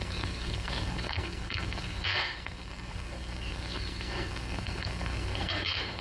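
Sharp metallic clicks and clacks of a shotgun being handled and loaded. The loudest is a single clack a little under two and a half seconds in, and a quick pair comes near the end. Birds chirp faintly between them.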